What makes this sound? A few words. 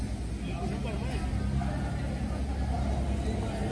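engine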